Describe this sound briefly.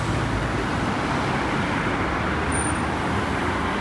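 Steady road traffic on a busy multi-lane city avenue: cars passing, their tyres and engines blending into one continuous noise.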